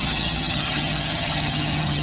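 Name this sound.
circular saw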